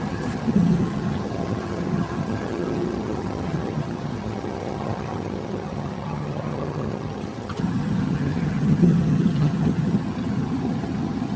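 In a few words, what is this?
wind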